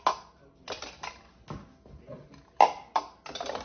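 Glass pot lids clinking and tapping against a stainless-steel wire pot-lid rack as they are slotted in. A series of sharp clinks, the loudest about three seconds in, then a quick rattle near the end.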